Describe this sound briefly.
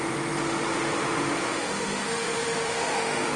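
Corded jigsaw starting up and cutting a handle opening through the top panel of a speaker box.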